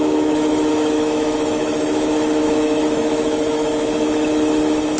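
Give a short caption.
Wood lathe motor running with a steady hum while a turning tool cuts the spinning wood in short scraping bursts, several of them.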